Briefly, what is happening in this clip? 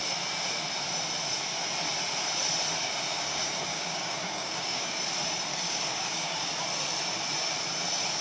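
Several F/A-18 Hornet jets idling on the ramp. Their turbofan engines make a loud, steady whine with high-pitched tones over a constant rush, and the pitch does not change.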